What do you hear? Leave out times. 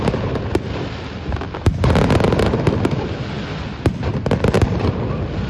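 Aerial fireworks display: repeated deep booms of shells bursting, each with a long rumbling tail, mixed with runs of rapid sharp crackling.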